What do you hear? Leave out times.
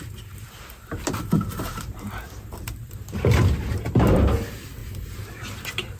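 Irregular knocks and clunks as split firewood is loaded into the open firebox of a brick stove, with more handling noise in a small wooden room.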